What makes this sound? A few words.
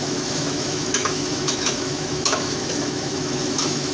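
frying pan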